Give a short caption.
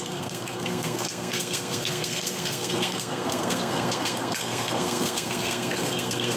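Metal cooking utensils clinking and scraping at a griddle.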